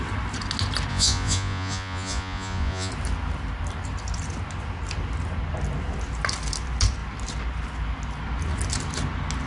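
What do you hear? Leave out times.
Tegu lizard biting and chewing a giant African land snail, the tough shell cracking in irregular sharp crunches and clicks.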